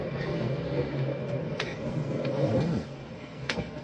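Narrow-gauge railway carriage rolling slowly, heard from inside: a steady low rumble and hum with scattered clicks and knocks, which drops away about three seconds in.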